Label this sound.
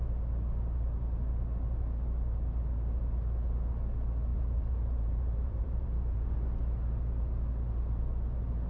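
truck engine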